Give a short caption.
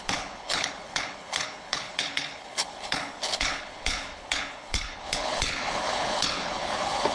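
Hand hammer striking red-hot steel on an anvil.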